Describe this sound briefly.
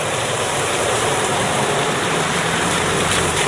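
Mitsubishi four-wheel-drive wagon's engine running at low revs as it creeps down into a muddy water crossing.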